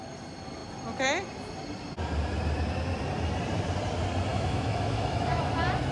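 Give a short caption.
Calgary C-Train light-rail train moving off along the platform.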